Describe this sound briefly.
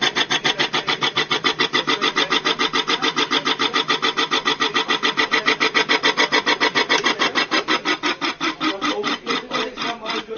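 Ceiling fan motor spinning with a fast, rhythmic scraping rub on every turn: the fault noise the fan is being repaired for.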